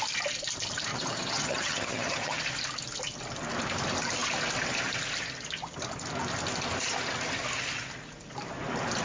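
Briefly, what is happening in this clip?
Water running and splashing inside a Panasonic 16 kg top-loading washing machine's tub.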